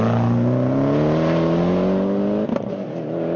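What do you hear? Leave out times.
Mitsubishi Lancer Evolution X's turbocharged four-cylinder engine driven hard on a tight course, its pitch repeatedly climbing under acceleration and dropping off through gear changes and braking.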